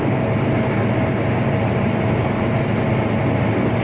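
Steady road and engine rumble heard from inside a moving car, with a faint constant whine above it.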